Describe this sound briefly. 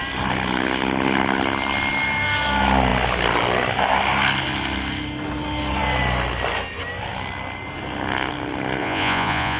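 Align T-Rex 600 electric RC helicopter flying aerobatics: its motor whine and main rotor blade noise rise and fall in pitch over and over as the rotor is loaded through flips and rolls.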